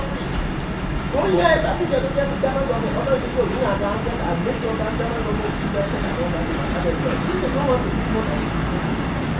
Gremberghoven, Köln, Deutschland - Morgens / Morning
Köln Steinstraße S-Bahnhaltestelle - Mann spricht mit Telefon - Güterzug startet - Vögel /
Cologne Steinstraße littel Station - Man talking with cellular phone - freight train starts - Birds
3 July, 06:10